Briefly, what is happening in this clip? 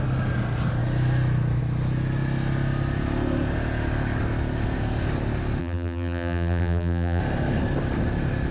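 Textron Alterra 500 ATV engine running at a steady pace while riding.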